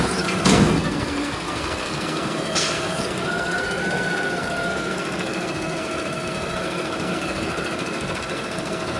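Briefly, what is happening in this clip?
A garbage truck running beside the camera, with a steady mechanical whine that dips and rises in pitch a few times, and a few sharp bangs.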